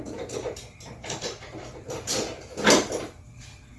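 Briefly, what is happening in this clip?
Irregular knocks, clicks and rattles of tools and small parts being handled on a workbench.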